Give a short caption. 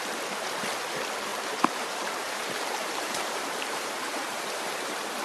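Shallow rocky stream rushing steadily.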